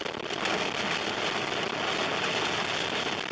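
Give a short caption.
Heavy wind-driven rain pelting a car, heard from inside, with a dense rattle of sharp impacts on the body and glass, in a tornado's rain-wrapped winds.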